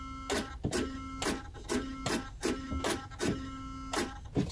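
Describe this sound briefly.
Steering servo of a WPL B-36 Ural RC truck swinging the front wheels back and forth.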